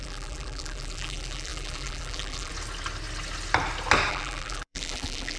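Hot oil sizzling steadily in a frying pan as pieces of tofu stuffed with minced pork fry. Two sharp clatters about three and a half seconds in are the loudest sounds.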